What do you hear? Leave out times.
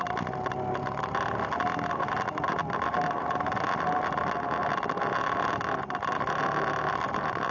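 ATV engine running under way, its pitch wavering with the throttle.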